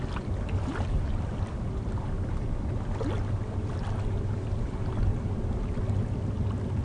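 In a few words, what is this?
diesel engine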